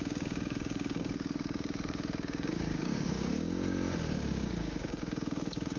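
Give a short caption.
Suzuki motocross bike's single-cylinder engine idling steadily.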